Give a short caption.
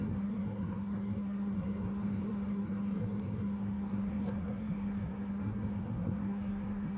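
A steady, unbroken electrical or mechanical hum with one strong low tone and a fainter higher whine, and a few faint clicks scattered through it.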